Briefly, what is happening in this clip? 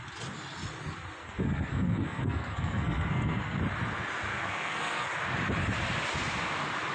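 An airplane flying over.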